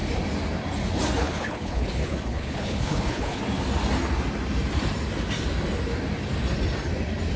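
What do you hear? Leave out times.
A train of covered grain hopper cars rolling past: a steady rumble with wheels clacking irregularly over the rail joints and crossing.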